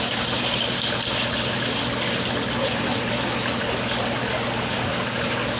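Water running and trickling steadily, with a few faint clicks.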